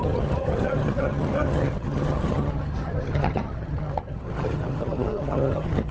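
A fishing boat's engine running with a steady low hum, with men's voices talking over it. The hum grows louder a little over halfway through.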